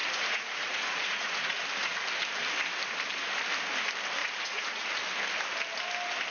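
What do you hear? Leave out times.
A large theatre audience applauding: dense, steady clapping with no let-up.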